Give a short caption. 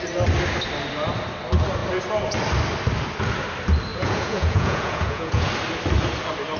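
Several basketballs bouncing irregularly on an indoor court floor as players dribble and shoot during a warm-up, the thumps coming thick and overlapping throughout.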